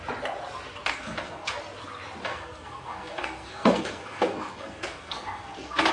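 Tableware and eating sounds at a meal: scattered clicks and taps of plates and spoons, with louder knocks about three and a half seconds in and a cluster near the end.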